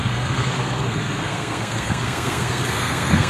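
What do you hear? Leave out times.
Road traffic.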